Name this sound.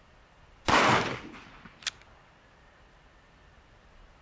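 revolver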